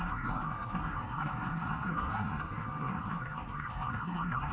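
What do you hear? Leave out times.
Can-Am Maverick X3 side-by-side's turbocharged three-cylinder engine running hard at race pace. The revs rise and fall continuously, with a high wavering whine over a low engine rumble.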